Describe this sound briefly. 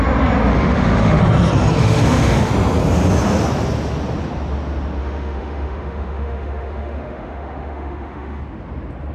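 Twin-engine jet airliner on final approach passing low overhead.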